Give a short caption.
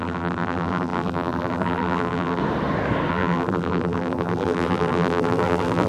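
Steady highway traffic on a bridge: cars passing one after another, with tyre and engine noise that swells as each goes by.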